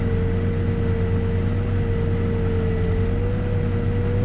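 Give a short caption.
New Holland backhoe loader's diesel engine running steadily while digging, heard from inside the cab, with a steady low hum and a high whine that wavers slightly in pitch.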